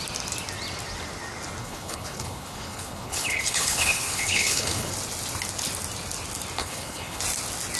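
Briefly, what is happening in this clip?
Birds calling in short runs of a few quick chirps, repeated a handful of times, over the crackle and snap of a wood fire burning in a clay stove.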